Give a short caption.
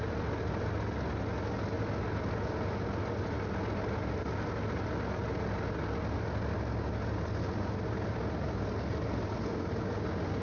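Tractor-driven drum paddy thresher running steadily as rice stalks are fed through it, the engine and threshing drum making one continuous, even mechanical drone.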